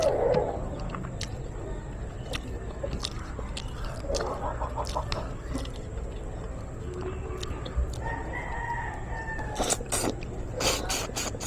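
A rooster crowing a few times, and a run of sharp clicks near the end.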